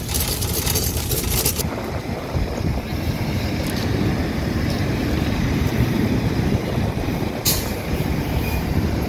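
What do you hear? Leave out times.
Road traffic at an airport terminal curb: vehicles running and passing.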